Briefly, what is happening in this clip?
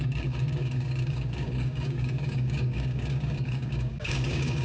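A car engine running at a steady rumbling idle, revved up and back down a few times.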